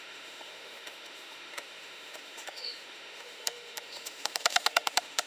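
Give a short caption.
Small Gränsfors hatchet chopping a piece of beech into a wedge.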